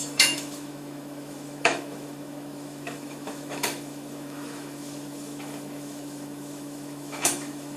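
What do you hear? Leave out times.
Scattered knocks and clicks of the high chair's plastic and metal parts being handled and fitted together, over a steady low hum.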